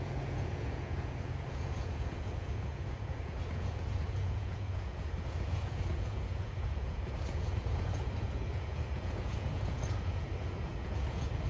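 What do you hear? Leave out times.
Loaded container wagons of a heavy diesel-hauled freight train rolling past at steady speed: a continuous low rumble with wheels clacking over the rail joints.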